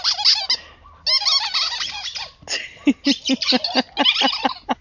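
A squeaky toy ball being chewed by a dog, squeaking over and over: a cluster in the first second, another from about one to two and a half seconds in, then a fast run of short squeaks, about five a second, near the end.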